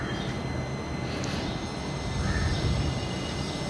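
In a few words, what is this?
bird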